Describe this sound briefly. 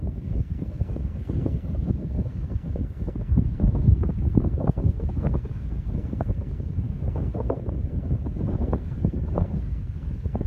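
Wind buffeting the microphone: a rough low rumble that swells and drops in irregular gusts.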